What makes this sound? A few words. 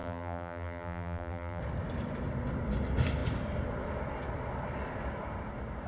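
rumble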